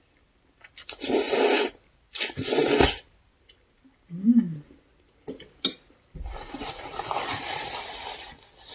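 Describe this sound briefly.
A person eating close to the microphone.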